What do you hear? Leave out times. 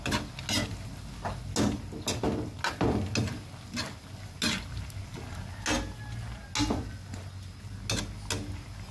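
Cooking utensil clinking and scraping against a metal wok while squash and malunggay leaves in coconut milk are stirred.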